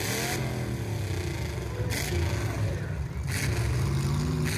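Several demolition derby cars' engines revving up and down together in a loud, rough rumble, with a few brief sharp noises.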